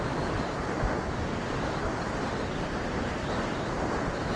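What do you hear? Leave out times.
Steady rush of wind over the microphone of the camera riding on a Skywalker FPV plane gliding with its motor off.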